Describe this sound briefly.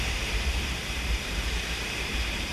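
Lake waves breaking and washing onto a sand-and-pebble shore: a steady hiss of surf with a low, uneven rumble underneath.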